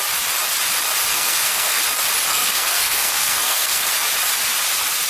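A 4.5-inch angle grinder's thin cut-off wheel cutting through steel tubing: a steady, hissing grind with a faint whine.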